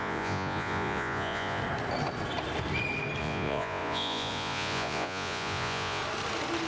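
Busy sports-hall din: volleyballs being hit and bouncing on the gym floor amid overlapping voices.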